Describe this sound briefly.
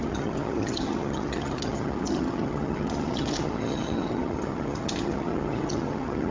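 Close-up eating sounds: biting and chewing corn on the cob and boiled shrimp, with many sharp clicks and crackles as the shrimp shells are peeled, over a steady background noise.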